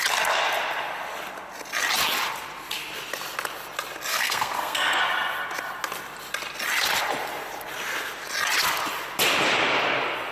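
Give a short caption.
Hockey shots taken in quick succession with a CCM FT6 Pro Jetspeed stick.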